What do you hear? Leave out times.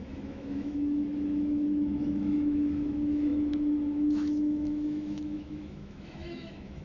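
Regional electric train running and coming into a station, heard inside the carriage.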